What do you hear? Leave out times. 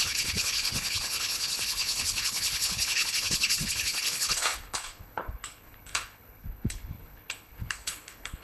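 Hand work on metal drawer-slide rails: scattered clicks and clacks of the metal rail being handled in a wooden holder.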